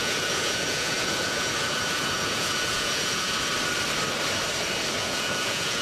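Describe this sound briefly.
Boeing C-17 Globemaster III's turbofan engines whining as the jet taxis in, with several high steady whistling tones over a rushing roar. The sound grows steadily louder as the aircraft draws closer.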